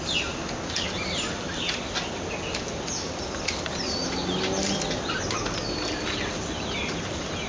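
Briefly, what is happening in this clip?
Small birds chirping in the background, many short falling chirps, with a few sharp clicks from pruning shears snipping the bonsai's shoots.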